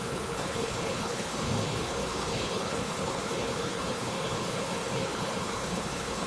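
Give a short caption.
Giddings & Lewis G60T CNC horizontal boring mill running, a steady mechanical hum with several constant tones over a hiss.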